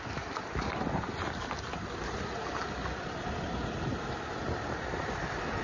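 Mitsubishi Triton pickup driving on a paved road: a steady rumble of road and wind noise, with wind buffeting the microphone and a few light clicks in the first couple of seconds.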